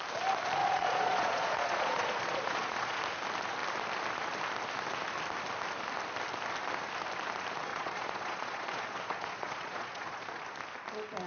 Sound effects > Human sounds and actions
Applause in a concert room. I recorded this with Tascam DR-40.
Applause, concert, handclaps, live